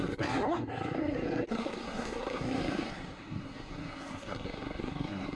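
Honda CRF300L trail bike's single-cylinder engine running steadily at low speed.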